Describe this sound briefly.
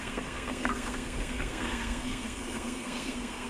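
Mountain bike rolling fast on a rocky dirt fire road: a steady hum from the tyres with rumbling wind noise that swells now and then, and scattered small clicks and rattles from the bike over gravel.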